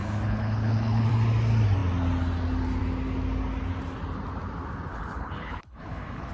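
A motor vehicle's engine passing close by on the road: a steady low hum with traffic noise that swells to its loudest about one and a half seconds in, then drops slightly in pitch and eases off. The sound cuts out for a moment near the end.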